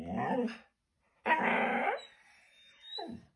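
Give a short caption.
Scottish terrier vocalising.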